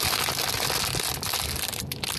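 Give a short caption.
Plastic snack bag of animal crackers crinkling and crackling as it is squeezed and twisted in the hands.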